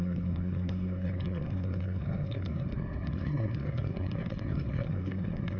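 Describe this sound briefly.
ATV engine running under way, loud and steady, its note dipping and picking back up several times as the throttle eases and opens again.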